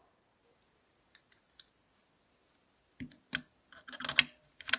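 A run of sharp metallic clicks and dull knocks, starting about three seconds in, from hands working the action of a .22 rimfire rifle as it is loaded and readied to fire.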